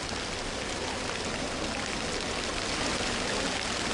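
Steady rain-like hiss of water spraying onto a diving pool's surface from the pool's surface sprayers, with a few faint ticks.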